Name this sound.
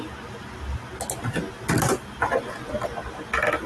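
computer keyboard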